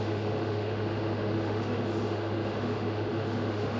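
Steady low hum of a bathroom exhaust fan, an even drone with a few steady overtones. A brief rustle comes at the very start.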